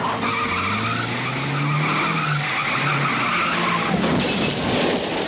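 Car engine revving and tyres squealing in a skid, ending in a crash with breaking glass about four seconds in.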